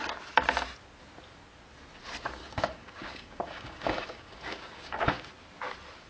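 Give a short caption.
Paper pages of a book being turned by hand.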